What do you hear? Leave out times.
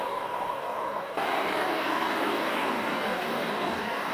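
An Airbus A320 airliner passing low on approach, its jet engines making a steady whine that slides down in pitch.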